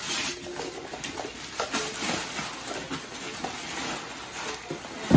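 Wrapping paper and a cardboard box rustling and scraping as a gift is opened, with scattered small knocks and clicks from handling. One loud, short thump about five seconds in.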